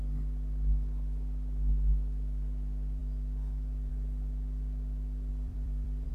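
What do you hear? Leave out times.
Steady low electrical mains hum.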